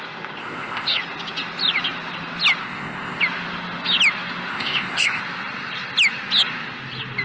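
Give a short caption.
Osprey calling: a series of loud, short, high-pitched chirps, each a quick downward-sliding whistle, repeated at irregular intervals over steady background noise.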